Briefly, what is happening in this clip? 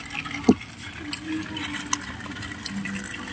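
Plastic toy train wagons being handled and coupled together: light clicks and taps of hard plastic.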